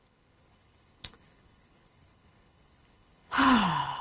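A woman's sigh near the end: a breathy exhale with voice, falling in pitch. Before it, near silence with one short click about a second in.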